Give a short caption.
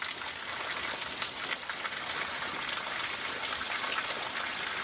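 Steady rain falling: an even hiss with scattered small ticks of drops.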